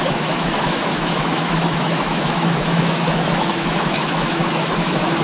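Small creek running, a faint steady rush of flowing water.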